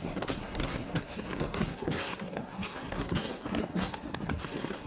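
Quick, irregular footsteps crunching through dry leaves and brush.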